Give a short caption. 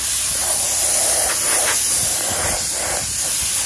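Gravity-feed air spray gun hissing as it sprays single-stage paint. The trigger is let go for a few brief pauses.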